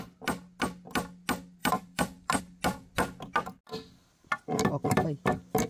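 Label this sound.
hammer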